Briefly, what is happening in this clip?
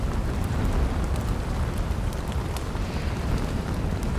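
Volcanic eruption.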